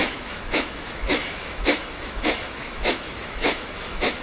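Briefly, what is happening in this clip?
Kapalabhati breathing.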